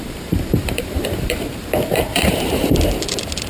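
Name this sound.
screwdriver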